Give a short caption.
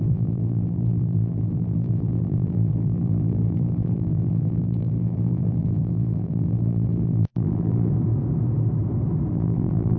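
Steady rumble of airliner cabin noise in flight: engine and airflow noise heard from inside the cabin beside the wing.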